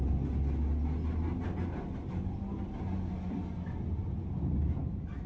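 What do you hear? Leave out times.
Heavy trailer trucks' diesel engines running at low revs while boarding a ferry, with repeated metallic clanks and rattles as the wheels cross the steel loading ramp.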